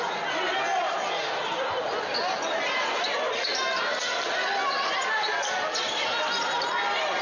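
Crowd voices in a gymnasium, with a basketball being dribbled on the hardwood court during live play, all echoing in the large hall.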